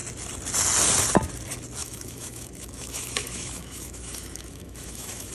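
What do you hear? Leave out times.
Plastic-bag strip crinkling and rustling as it is pulled through the loops of a coiled rope basket.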